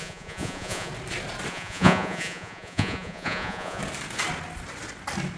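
Knocks, clicks and scraping as a large porcelain slab tile is gripped with hand suction-cup lifters and lifted: a sharp knock about two seconds in and another about a second later.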